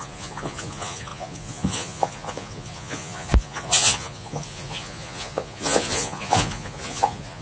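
Elderly black Shiba Inu eating from its food bowl: scattered small clicks and short wet chewing and licking noises, with one sharp click about three seconds in.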